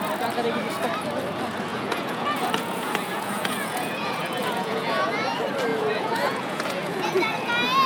Rajpath, Rajpath Area, Central Secretariat, New Delhi, Delhi, India - 15 India Gate fields
Sunday walk at India Gate fields
2 March 2016, 15:11